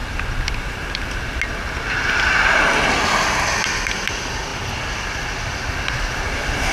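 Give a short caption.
Tyres hissing on wet pavement as traffic passes.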